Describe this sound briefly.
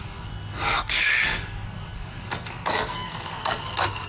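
Traxxas Slash 4x4 RC car with a Hobbywing 4274 brushless motor and Max 6 controller driving off down an asphalt road, over a steady low rumble. Several short rustling bursts and sharp clicks stand out.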